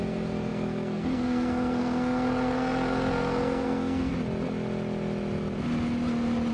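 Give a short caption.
2019 Royal Enfield Continental GT 650's 648 cc parallel-twin engine running through a Diablo full exhaust under way. The exhaust note climbs and drops at several gear changes and holds a steady cruising pitch for long stretches between them.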